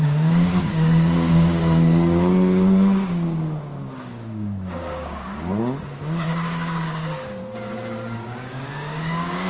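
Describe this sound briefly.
Rally car engines at full throttle on a stage, the pitch climbing with each gear and falling back on gear changes and lifts as the cars pass.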